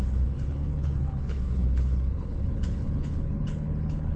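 Car engine and tyre noise heard from inside the cabin while driving: a steady low rumble, heavier for the first couple of seconds, with faint ticks about twice a second.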